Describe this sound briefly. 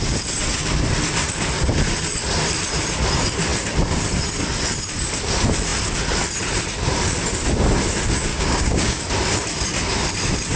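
Covered goods wagons of a diesel-hauled freight train rolling past close by: a steady rumble and clatter of wheels on the rails, with a steady high-pitched hiss above it.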